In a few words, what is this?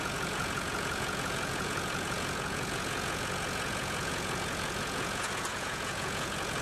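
diesel engine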